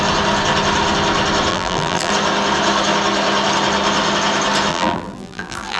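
Cylinder boring bar running steadily with a constant hum while boring an engine cylinder sleeve in passes; it shuts off about five seconds in. A few light metal clicks and knocks follow as the cutter head is handled.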